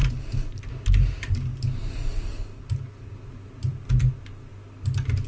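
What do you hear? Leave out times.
Computer keyboard keys and mouse buttons clicking irregularly as shortcuts are pressed.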